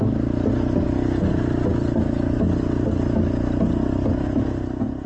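Small off-road bike engine running steadily, with a light clatter repeating about two to three times a second; the sound fades out at the very end.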